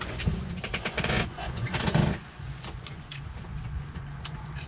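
Hands handling loose wires and a paper diagram at the truck's dash: a busy run of rustles and small clicks for the first couple of seconds, then lighter handling noises over a steady low rumble.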